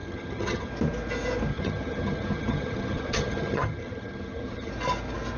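The sheet-metal cover of a bench instrument being lifted off and handled, heard as a series of separate clanks and knocks, the loudest pair about three and a half seconds in.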